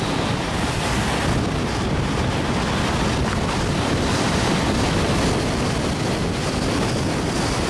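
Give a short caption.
Steady wind rushing and buffeting on the microphone of a camera riding on a moving car, with a low road rumble underneath.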